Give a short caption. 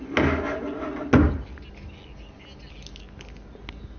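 Handling noise: knocks and clacks as a smartphone is set down on a table and picked up again, with light taps and clicks in between.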